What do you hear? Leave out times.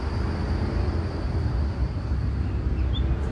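Outdoor background of a steady low rumble, like distant traffic.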